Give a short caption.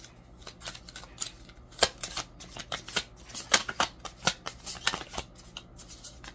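A deck of tarot cards being shuffled by hand: a run of soft, irregular card snaps and slides, over a faint steady low hum.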